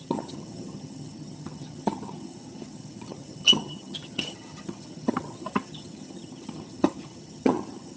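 Tennis ball in a rally: sharp pops of racket strikes and ball bounces on the court, about eight in all at uneven intervals, the loudest a little after three and a half seconds in.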